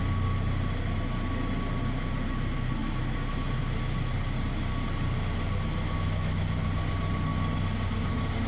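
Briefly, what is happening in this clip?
Schäffer 9530T wheel loader's diesel engine idling steadily.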